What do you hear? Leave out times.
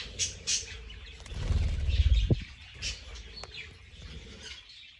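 Budgerigars chirping in short, scattered calls.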